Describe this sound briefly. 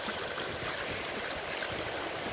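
Steady rushing of sea water and wind out on the water, with wind buffeting the microphone.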